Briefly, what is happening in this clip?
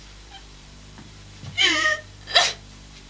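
A woman crying.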